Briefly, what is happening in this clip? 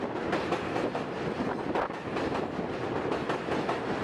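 R188 subway train pulling out of an elevated station and running past at close range.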